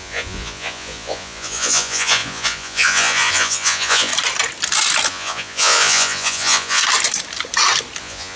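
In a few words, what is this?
aluminium foil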